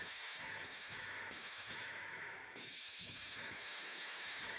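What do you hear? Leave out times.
Airless paint spray gun spraying paint onto a wall: a steady high-pitched hiss of paint atomising at the tip, cut off briefly each time the trigger is released.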